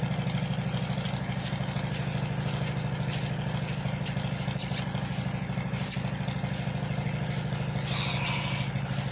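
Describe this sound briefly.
An engine idling steadily, a constant low hum with a fast even beat.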